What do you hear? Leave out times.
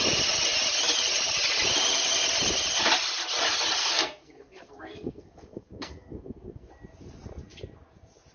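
Makita cordless drill boring through a meter box door.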